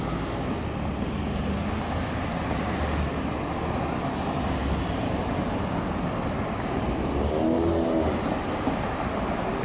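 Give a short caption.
Street traffic at a signalled intersection: a steady low rumble of car engines and tyres as vehicles wait and pass.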